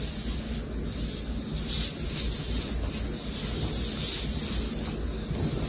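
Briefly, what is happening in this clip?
A plastic hula hoop swishing against the body and clothes as it spins around the waist.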